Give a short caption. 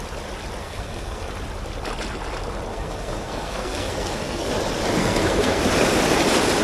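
Small waves washing onto the shore.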